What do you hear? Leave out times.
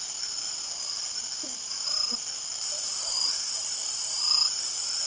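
Night chorus of crickets and other insects: a steady high-pitched trilling.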